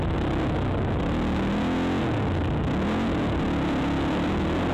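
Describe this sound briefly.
Suzuki Z400 ATV engine, a single-cylinder four-stroke, running loud under changing throttle on a rough trail. Its pitch rises and falls as the rider works the throttle, heard from a helmet camera on the quad.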